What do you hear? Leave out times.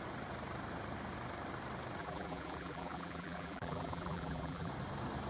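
Steady engine and rotor noise of a Coast Guard MH-65 Dolphin helicopter heard from on board, with a constant high-pitched turbine whine above it. The tone shifts a few times.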